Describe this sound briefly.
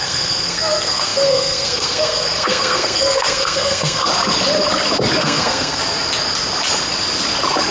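Water splashing and trickling around a small wooden boat, with scattered light knocks, over a steady high-pitched insect drone.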